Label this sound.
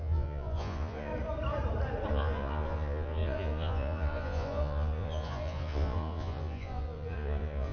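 badminton racket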